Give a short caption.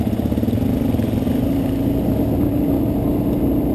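Dual-sport motorcycle engine running and pulling the bike along a rocky riverbed, heard close from the bike's own camera.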